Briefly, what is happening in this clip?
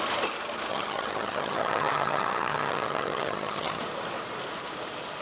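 Diesel engine of a Jelcz fire tanker truck running steadily as the truck moves off slowly.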